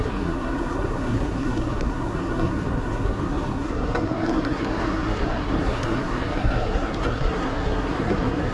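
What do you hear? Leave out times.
Riding noise from an electric bicycle moving along an asphalt path: steady wind rumble over the action camera's microphone and tyre rush, with a steady hum from the Bosch CX mid-drive motor.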